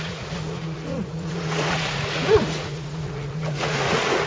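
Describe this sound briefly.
Waves and surf washing in a steady rush.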